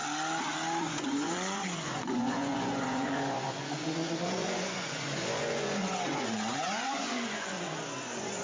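Off-road buggy engine revving hard as the buggy ploughs through a muddy water pit. The pitch swoops up and down several times, holds high for about a second, and gives a few quick blips near the end.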